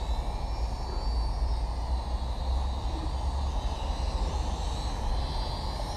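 Syma X5SW toy quadcopter's small motors and propellers whining in flight, a faint high wavering pitch, over a steady low rumble of wind on the microphone.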